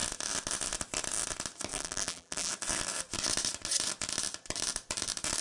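Electric welder's arc crackling and sizzling, dense with sharp pops, in runs broken by short pauses, the clearest about two seconds in.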